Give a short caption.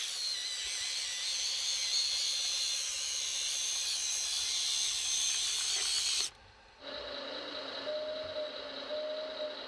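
Radio-controlled Volvo excavator's electric motors whining high and steady.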